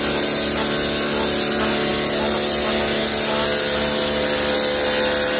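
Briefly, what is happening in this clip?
Ryobi electric pressure washer running with its spray hissing.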